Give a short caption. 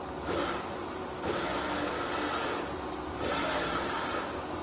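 Tigercat 234B knuckleboom loader's diesel engine running steadily while it works a bundle of pine logs.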